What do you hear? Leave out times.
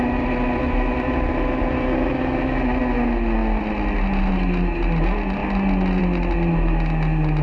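VW Golf GTI hillclimb race car's engine.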